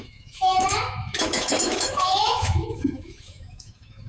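A faint voice in the background, much quieter than the narration, with a few light clicks about one and a half seconds in as fabric is handled at the sewing machine.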